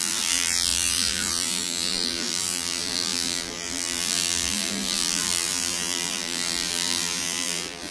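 Wltoys mini RC drift cars running on the track: a steady high hiss of small motors and tyres sliding that swells and fades several times as the cars pass.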